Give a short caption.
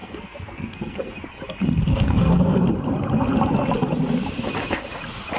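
Scuba diver breathing underwater through a regulator: a hiss on each inhale and a loud gurgling rush of exhaust bubbles on each exhale, about five breaths in turn.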